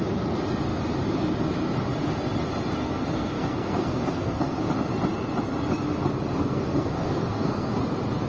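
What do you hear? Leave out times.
Long freight train of Eccobox open wagons rolling past, their wheels running steadily on the rails.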